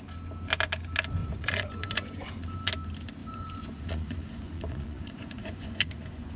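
Short clicks and rattles of hoses, wiring loom and metal lines being handled under a pickup's hood, over a steady low hum. A faint high beep repeats every half second or so during the first few seconds.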